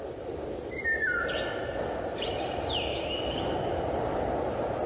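Outdoor nature ambience: a steady rushing hiss with a few birds calling. The calls are short sliding notes, about four of them, between one and four seconds in.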